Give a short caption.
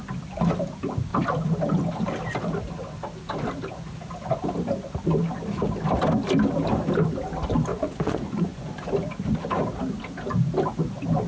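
Handling noises on a small boat: irregular knocks, bumps and rustling against the hull while a fish is handled on a drag mat.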